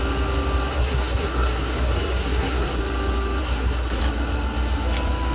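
Pot of seafood broth at a rolling boil: a steady low rumble with a hiss of bubbling. A few small splashes about three and a half to four and a half seconds in as dried kelp is dropped in.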